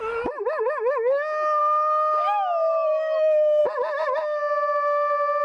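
Two men howling like wolves together: one long, high howl that wobbles in pitch at first and is then held, wobbling again briefly midway.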